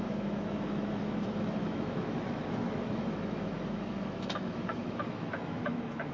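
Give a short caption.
Scania P410 truck's diesel engine running steadily while driving.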